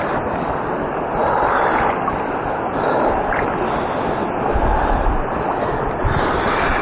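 River water rushing, with wind buffeting the microphone; the noise swells and eases every couple of seconds, with a low gusty rumble about four seconds in.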